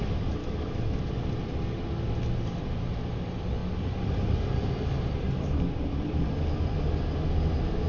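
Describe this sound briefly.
Mercedes-Benz Citaro C2 LE city bus running on the road, its diesel engine and Voith automatic gearbox heard from inside as a steady rumble.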